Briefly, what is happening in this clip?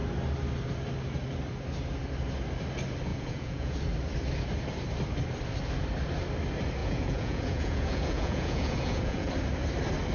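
Container freight train passing at a level crossing.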